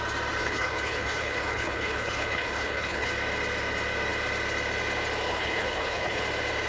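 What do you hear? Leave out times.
Yanmar CT-65 track tractor's diesel engine running steadily.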